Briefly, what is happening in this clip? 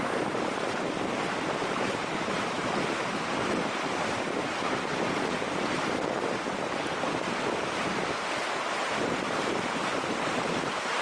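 Ocean surf breaking and washing up the beach, a steady rushing of water.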